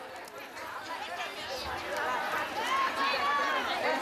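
People's voices talking over background chatter, growing louder in the second half.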